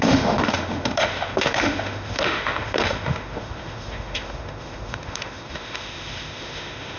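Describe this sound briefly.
Rattan swords striking shields and armour in sword-and-shield sparring.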